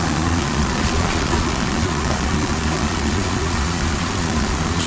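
Steady low hum and hiss of kitchen machinery, with a short sharp click near the end.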